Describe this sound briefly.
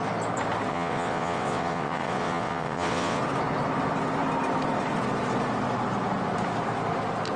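The Cummins ISC diesel of a Blue Bird CS 40 ft transit bus running steadily, heard from inside the passenger cabin with road and body noise.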